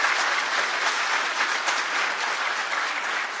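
Audience applauding, steady and easing off a little near the end.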